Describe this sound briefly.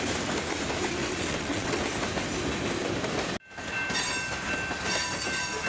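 Freight train cars rolling through a grade crossing, wheels clacking steadily over the rail joints.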